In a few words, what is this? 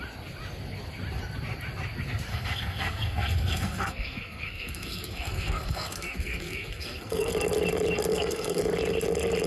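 pouring water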